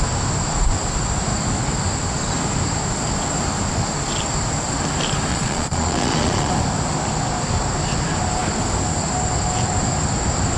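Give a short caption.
Steady chorus of insects, a continuous high-pitched drone, over a low background rumble.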